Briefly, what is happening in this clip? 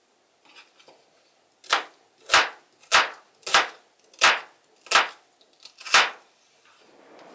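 Kitchen knife chopping an onion on a wooden cutting board: sharp knocks of the blade striking the board in uneven runs.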